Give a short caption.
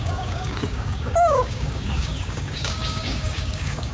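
Domestic chicken clucking.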